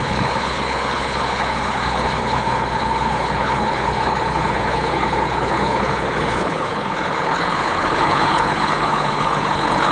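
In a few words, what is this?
tractor engine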